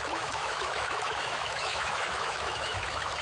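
Swollen, muddy river flowing: a steady, even rush of moving water.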